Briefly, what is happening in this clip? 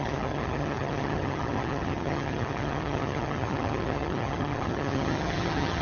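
Diesel-electric locomotive 4490 and its heritage carriages passing slowly on the rails.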